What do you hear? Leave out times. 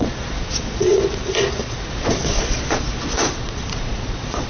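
Plastic clips and frame parts of an LG 55UJ6200 LCD TV clicking and rattling as they are handled and worked loose along the panel's bottom edge. Scattered small clicks are broken by a few sharper snaps.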